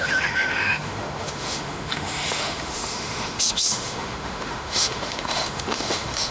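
Light rustling and soft steps of cats moving over gravel and dry leaves. There is a short warbling chirp just after the start, and two brief sharp hissy bursts about three and a half seconds in.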